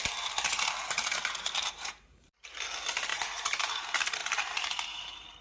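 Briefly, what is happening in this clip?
Small plastic toy cars rolling and clattering down the stacked zigzag ramps of a plastic race-track toy.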